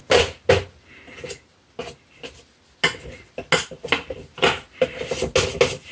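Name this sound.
painting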